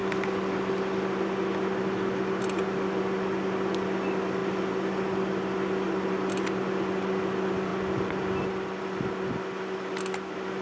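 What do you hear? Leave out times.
A steady mechanical hum with a low, even tone, over a light hiss, with a few faint clicks.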